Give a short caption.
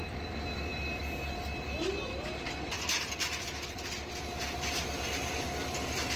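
WDG-4D diesel-electric locomotive standing with its engine idling.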